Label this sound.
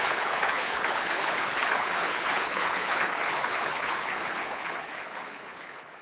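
applause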